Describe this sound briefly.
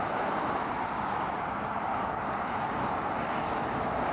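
Steady road traffic noise from cars and lorries driving along a two-lane road, mostly a continuous tyre-and-engine rush.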